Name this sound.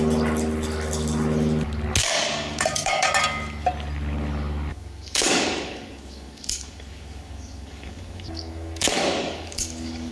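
air pistol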